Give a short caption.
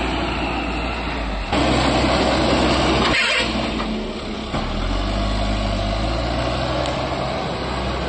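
Heavy diesel vehicle engine running loudly, its note shifting up and down as it works, with a few short sharp sounds over it.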